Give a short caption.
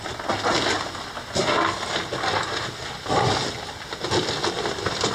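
Footsteps crunching on the loose rock and gravel floor of a mine tunnel, irregular steps with the odd scuff.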